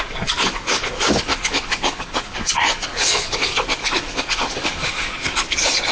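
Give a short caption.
Close-miked chewing of sauce-covered enoki mushrooms: a dense run of quick, wet mouth clicks with breathing.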